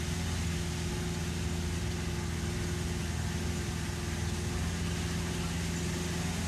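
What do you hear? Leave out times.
A vehicle's engine running steadily while driving, heard from inside the cabin: an even, low drone.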